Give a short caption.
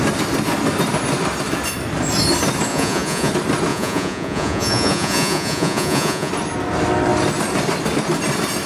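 Freight train of hopper cars rolling past steadily, its wheels clicking over the rail joints, with short high wheel squeals now and then.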